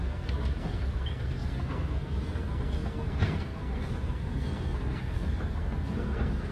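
Thew Type O steam shovel's steam engine and gearing running steadily as the shovel travels, a low rumble with scattered mechanical clanks and one sharper knock about three seconds in.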